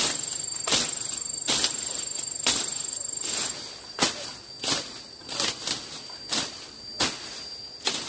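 Insects trilling a steady high note, under a run of short, sharp rustling strikes about every three-quarters of a second.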